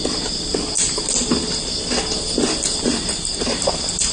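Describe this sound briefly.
Eating sounds: a metal spoon clicking against a ceramic bowl of instant noodles several times, with soft chewing in between. A steady high-pitched hum runs underneath.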